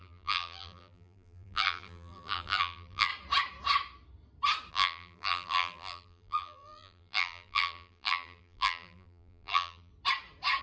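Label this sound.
puppy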